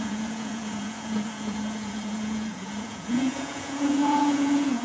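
Countertop blender running, pureeing fresh corn kernels with water, powdered milk and sugar. Its motor hum is steady, then rises in pitch and grows louder a little after three seconds in.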